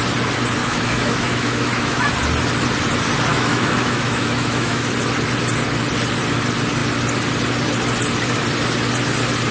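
Steady background hum with an even hiss, unchanging throughout, with no distinct calls or knocks standing out.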